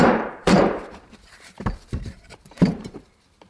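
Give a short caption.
Scattered faint clicks of parts being handled.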